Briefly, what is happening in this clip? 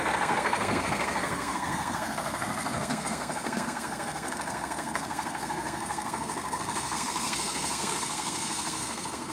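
Coal crusher running under load.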